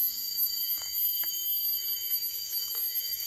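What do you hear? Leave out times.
Rainforest insect chorus: a steady, high-pitched whine at several pitches at once, with faint scattered ticks.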